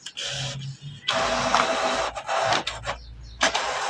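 Canon PIXMA TS5340a inkjet printer running its paper-feed motor and rollers during automatic two-sided printing. A short low hum is followed by a couple of seconds of loud mechanical whirring, which stops briefly and starts again near the end.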